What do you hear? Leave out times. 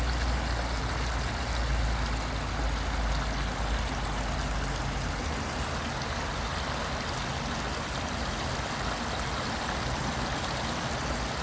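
Water trickling steadily over a small rock cascade into a pond.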